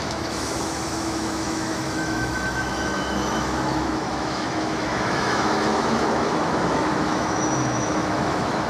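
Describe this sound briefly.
City street traffic.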